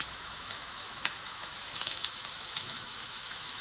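Pork belly slices sizzling on a mookata grill pan: a steady, faint sizzle with occasional sharp crackling pops of fat.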